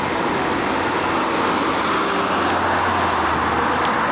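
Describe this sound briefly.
Road traffic noise.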